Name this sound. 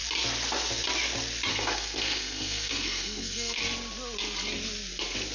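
stir-frying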